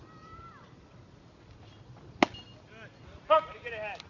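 A single sharp crack of a baseball striking bat or mitt about two and a half seconds in, then voices shouting a second later.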